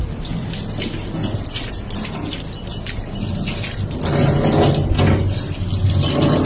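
Tap water running from a wall faucet into a stone sink and splashing over a dog being hand-washed, getting louder a little over halfway through.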